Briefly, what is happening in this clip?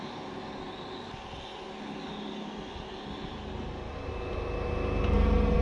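A Bobcat mini excavator's diesel engine running.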